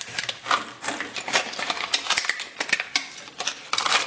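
Irregular clicking and crackling of a clear plastic blister pack being handled and pulled open to free a fidget spinner from its card backing.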